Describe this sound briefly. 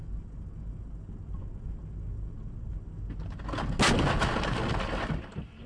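Steady low road rumble inside a moving car.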